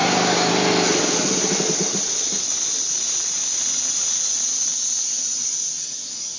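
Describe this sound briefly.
Vertical-tank electric air compressor running steadily.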